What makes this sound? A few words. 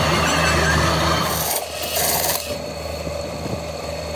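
wood lathe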